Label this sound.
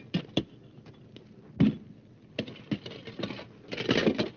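track tools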